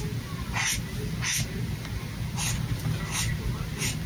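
Felt-tip marker drawing short, faint strokes on sketchbook paper, about seven of them at a steady pace of roughly one every two-thirds of a second.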